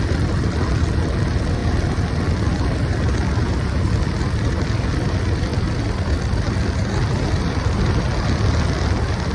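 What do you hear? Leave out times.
Motorcycle running at road speed, its engine noise mixed with steady wind rush on the microphone.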